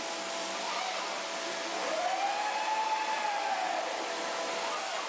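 Parpas XS-100 five-axis CNC machining centre running: a steady hiss with faint steady tones, and a machine whine that rises and falls once about one and a half seconds in as the head moves.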